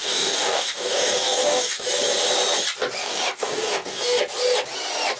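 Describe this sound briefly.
Light knocks and taps as pine boards are set in place.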